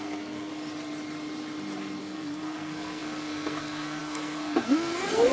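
A motor running with a steady hum, then a sharp knock about four and a half seconds in followed by a rising whine as it speeds up.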